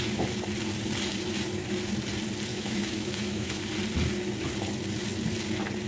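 Githeri stew of maize, beans, beef and green capsicum sizzling steadily in a frying pan as a slotted spatula stirs it, with a few light scrapes and taps of the spatula against the pan.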